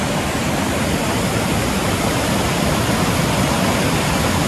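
Rushing water of river rapids and a small waterfall, a steady, even noise with no breaks.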